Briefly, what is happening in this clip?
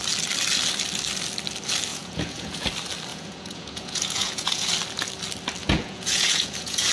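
Plastic packaging crinkling and rustling as it is handled and opened.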